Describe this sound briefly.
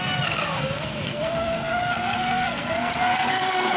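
Radio-controlled speedboat's motor running at speed with a steady high whine that wavers with the throttle.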